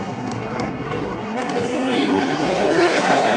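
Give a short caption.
Several sports racing cars, prototypes and GT cars, slowing into a tight corner and accelerating out, their engines rising and falling in pitch through the gears as one car after another passes and overlaps.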